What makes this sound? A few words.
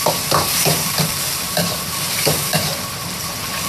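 wok sizzling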